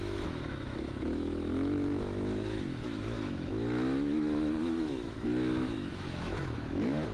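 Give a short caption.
Husqvarna FX 450 dirt bike's single-cylinder four-stroke engine, revving up and down over and over as the throttle is worked on a trail ride.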